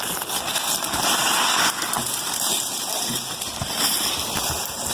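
Dry brush, twigs and leaves crackling and rustling as a pack mule loaded with wooden planks pushes through the undergrowth. The sound is dense with small snaps and is loudest about one and a half seconds in.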